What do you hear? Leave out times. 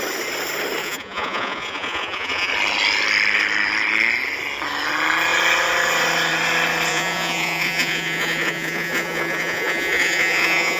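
Noise for the first two-thirds.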